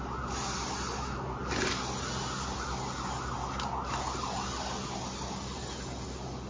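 A cordless impact tool runs in three bursts on the mounting bolts of a car air-conditioning compressor. A wavering, siren-like tone sounds under it.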